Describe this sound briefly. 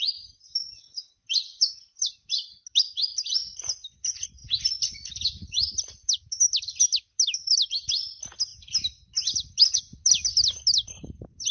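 A flock of saffron finches chirping continuously, a dense run of quick high notes with hardly a break.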